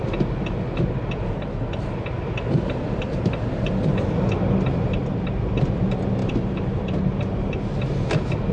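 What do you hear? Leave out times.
A 2023 Jeep Compass e-Hybrid, with a 1.5-litre four-cylinder mild-hybrid petrol engine, driving with a steady low rumble of engine and tyres. Faint light ticks run over it at a fairly even pace.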